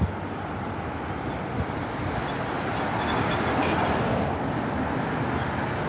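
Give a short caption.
Motor traffic passing on a city road.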